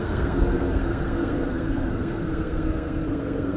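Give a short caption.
City street traffic on a tram route: a steady low rumble of passing cars and trams, with faint whines that slide slowly in pitch.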